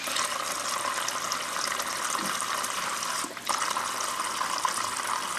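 Water from a Samsung refrigerator's door dispenser pouring steadily into a partly filled plastic tub, flushing air and old water out of the line after a new water filter was installed. The flow dips briefly once, about two-thirds of the way through.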